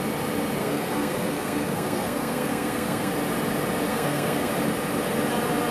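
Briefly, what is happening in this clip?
Large CNC horizontal floor boring machine running with a steady mechanical hum.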